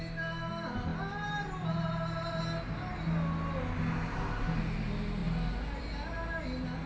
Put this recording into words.
At the roadside, Traffic Sound, Small village